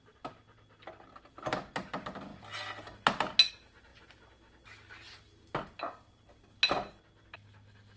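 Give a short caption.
Wooden axe handles and heads knocking and clattering against a wooden two-by-six rack as axes are set into it, in irregular sharp knocks. A dog pants throughout.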